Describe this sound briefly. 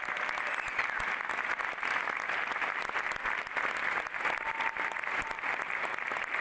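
Large theatre audience applauding, a dense, steady ovation of many hands clapping.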